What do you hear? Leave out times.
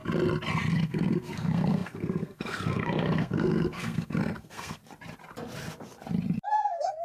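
Animal calls in three parts.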